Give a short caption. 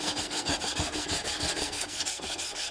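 Hand sanding the convex-ground steel blade of a kitchen knife: sandpaper on a flat backing rubbed back and forth along the blade in quick, steady strokes.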